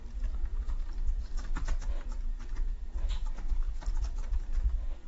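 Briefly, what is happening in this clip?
Computer keyboard typing: quick, irregular key clicks as a short line of text is typed, over a steady low hum.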